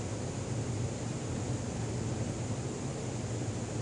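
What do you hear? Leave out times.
Steady low drone of a ship's machinery and ventilation.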